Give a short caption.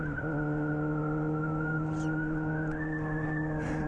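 Yamaha XJ6 inline-four motorcycle engine cruising under steady throttle, heard from the rider's seat.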